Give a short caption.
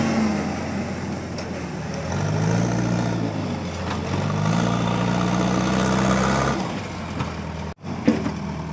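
Diesel engine of an Ashok Leyland tipper lorry pulling away over rough ground, revving up and dropping back several times as it changes gear.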